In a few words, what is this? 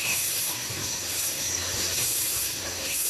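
metal rubbing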